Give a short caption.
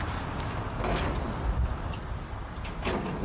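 Scattered clunks and rattles of things being handled and moved about inside a minivan, over a low steady rumble.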